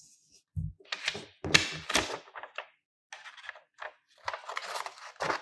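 Scissors snipping through sheets of thin paper in a series of crisp cuts, with paper rustling as the sheets are handled and a soft thud on the table about a second in.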